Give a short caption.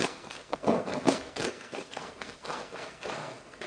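Serrated bread knife sawing through the crisp crust of a freshly baked, still-hot loaf, making rapid crunching, crackling strokes. The strokes come in runs.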